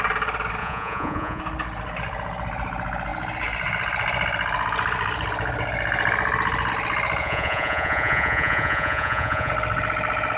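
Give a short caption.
Heavy diesel engine of the Scania P380 prime mover running steadily at low speed, hauling the loaded multi-axle trailer.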